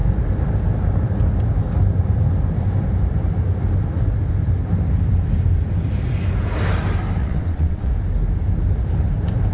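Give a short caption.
Steady low rumble of tyres and engine heard from inside a moving car's cabin.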